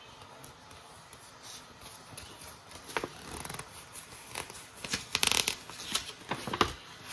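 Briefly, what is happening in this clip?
Hands handling and opening packaging.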